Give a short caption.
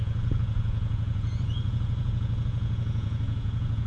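Cruiser motorcycle's engine running at low speed, a steady low rumble.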